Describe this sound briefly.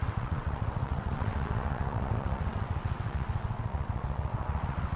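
Kawasaki Vulcan 900's V-twin engine running steadily at low speed under way, with wind rushing on the microphone.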